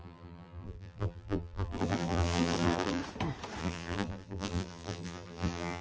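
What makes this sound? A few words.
thuds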